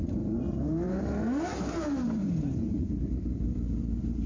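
Motorcycle engines idling steadily, with one throttle rev that rises and falls in pitch about a second in.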